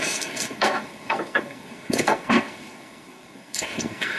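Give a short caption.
Beaten eggs being stirred in a nonstick skillet with a silicone spatula: a few scattered knocks and clicks against the pan.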